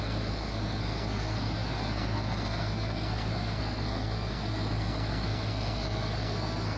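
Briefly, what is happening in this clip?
Punni multi-crop combine harvester running at work while cutting standing wheat: a loud, steady drone of its engine and threshing machinery.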